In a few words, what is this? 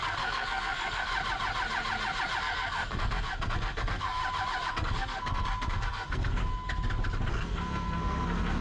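diesel engine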